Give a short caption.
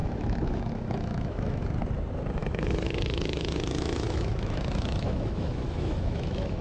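Pit bike's small single-cylinder engine running under throttle, its pitch rising and falling as the rider opens and closes the throttle.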